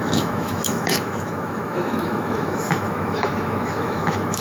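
Hands handling a wire-framed artificial-flower tiara: a scattering of small, sharp clicks and light rustles over faint background hiss.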